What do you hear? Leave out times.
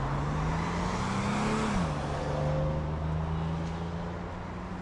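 Street traffic noise.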